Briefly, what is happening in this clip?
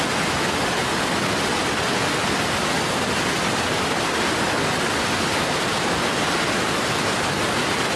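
Steady, even rush of a waterfall.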